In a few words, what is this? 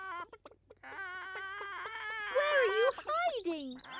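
chicken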